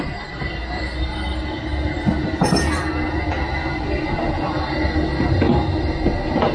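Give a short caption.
Countertop electric blender running at full speed, a loud steady whine as it purees yellow chillies and prik chinda chillies with a little water.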